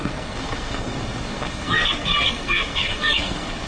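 A run of about six short, high chirping calls from a small animal, starting about halfway through, over faint film hiss.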